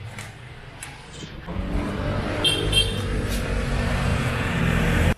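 A motor vehicle's engine running close by, a steady low hum that grows louder over a few seconds and then cuts off abruptly.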